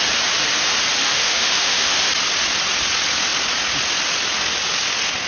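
Steady rushing of the Buracão waterfall, an even hiss of falling water that fills the canyon.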